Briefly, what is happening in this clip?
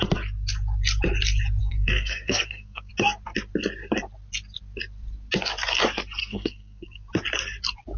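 Close-miked wet chewing and slurping of spicy fried kway teow rice noodles, in many short irregular bursts, with occasional fork scrapes against the serving tray.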